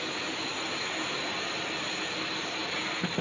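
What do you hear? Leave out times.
Steady machine-shop noise from CNC lathes running.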